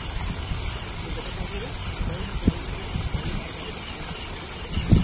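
Insects chirping in short, repeated high-pitched pulses, over a low rumbling noise that grows louder near the end.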